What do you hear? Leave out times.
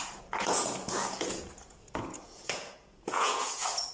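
Latex modelling balloon squeaking and rubbing under the fingers as it is twisted into small bubbles.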